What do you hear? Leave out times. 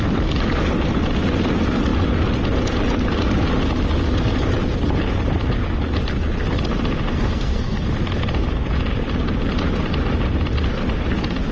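Mountain bike moving over a trail: steady wind rushing over the microphone, with the tyres and bike rattling and knocking over the ground.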